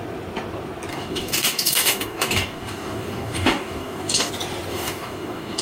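Light clicks and taps of game cards and pieces handled on a tabletop: a quick cluster about one and a half seconds in, then a few single ticks.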